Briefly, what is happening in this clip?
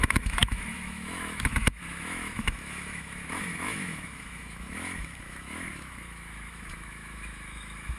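Motocross dirt-bike engines revving, their pitch rising and falling over and over, with knocks and thumps close to the microphone.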